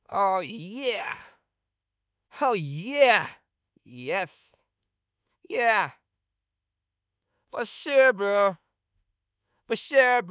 Speech > Solo speech
Surfer dude - kit - Aggrements (Kit)
Subject : Recording my friend going by OMAT in his van, for a Surfer like voice pack. Date YMD : 2025 August 06 Location : At “Vue de tout Albi” in a van, Albi 81000 Tarn Occitanie France. Shure SM57 with a A2WS windshield. Weather : Sunny and hot, a little windy. Processing : Trimmed, some gain adjustment, tried not to mess too much with it recording to recording. Done in Audacity. Some fade in/out if a one-shot. Notes : Tips : Script : Oh yeah. Yes Yea For sure, bro. You know it. Totally, man. Locked in. Heck yeah, let’s ride.
2025, 20s, A2WS, Adult, aggreement, August, Cardioid, Dude, English-language, France, FR-AV2, In-vehicle, kit, Male, mid-20s, Mono, ok, pack, RAW, Single-mic-mono, SM57, Surfer, Tascam, VA, Voice-acting, yes